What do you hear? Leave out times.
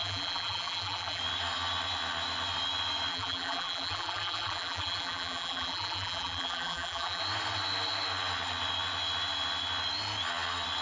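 Quadcopter's electric motors and propellers buzzing steadily, heard from the camera on its frame, the high whine wavering slightly up and down in pitch.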